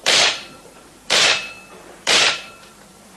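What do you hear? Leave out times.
Pistol shots on an indoor shooting range.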